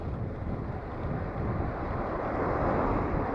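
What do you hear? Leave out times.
Wind buffeting the microphone of a handlebar-mounted camera on a moving bicycle.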